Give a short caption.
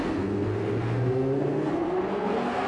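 Audi R8 V10 with a Quicksilver exhaust accelerating hard in a tunnel, heard from inside the cabin.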